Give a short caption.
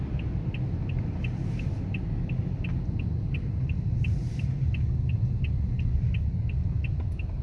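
Inside a car driving through snow and slush: the steady low rumble of engine and tyres.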